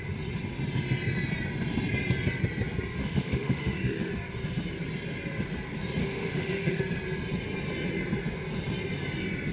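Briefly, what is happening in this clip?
A ChS7 electric locomotive approaches and passes.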